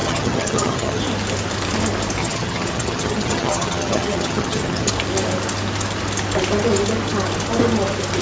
gamla linköping, veranda, rain, house martins
Linköping, Sweden